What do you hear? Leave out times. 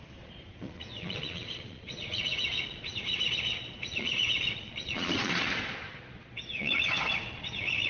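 Bird calling.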